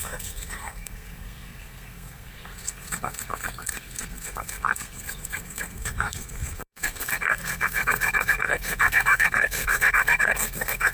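Stone roller grinding ginger, garlic and green chillies into a paste on a flat stone slab (sil-nora): rhythmic scraping and crunching. The strokes are soft and sparse at first, then come louder and faster after a momentary dropout about six and a half seconds in.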